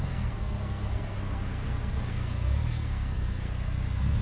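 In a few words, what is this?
car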